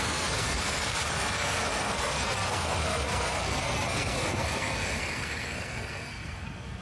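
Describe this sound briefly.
Vehicles driving through a flooded street: engines running and tyres hissing through standing water, swelling and fading as they pass.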